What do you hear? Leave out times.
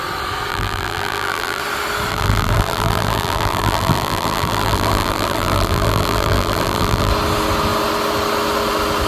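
Cicadas singing.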